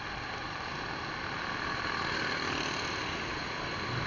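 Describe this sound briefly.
Motorcycle riding at speed: a steady rush of wind and road noise on the rider's own camera.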